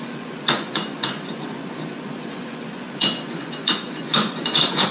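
Steel ball joint press and adapter cups clinking against the wheel hub and stud as they are fitted into place. There are a few sharp metal clinks about a second in, then a quicker run of them near the end.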